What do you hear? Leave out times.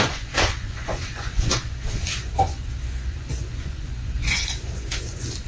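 Scattered light clicks and taps of small plastic craft supplies being handled on a table.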